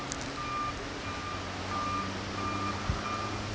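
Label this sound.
reversing alarm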